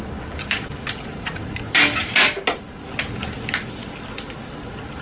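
Wet lip smacks and mouth clicks from licking butter off a table knife, with a cluster of three louder smacks about one and a half seconds in.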